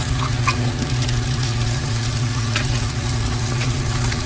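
Oven-hot chicken wings sizzling in their pan fat while being basted with melted butter, over a steady low hum, with a few faint clicks from the silicone brush and pan.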